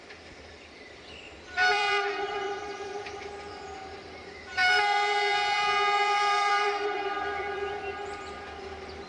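Train horn sounding two long blasts, the first about one and a half seconds in and the second about four and a half seconds in, each with a loud start and then held.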